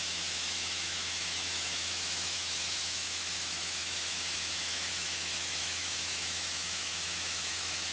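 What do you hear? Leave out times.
Dry ice blasting nozzle spraying high-pressure air and dry ice pellets at a painted ceiling to strip the paint, a loud steady hiss. Under it runs a steady low hum.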